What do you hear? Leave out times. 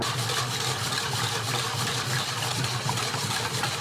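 Wire whisk beating runny donut batter in a large steel bowl: liquid sloshing.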